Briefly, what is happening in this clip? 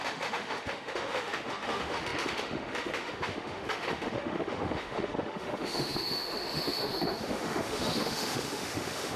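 Passenger train running downhill, with rushing wind and rapid wheel clatter over the rails, while a long train on the next track passes close alongside.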